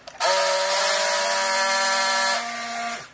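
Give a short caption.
Battery-powered handheld strapping tool on a plastic strap.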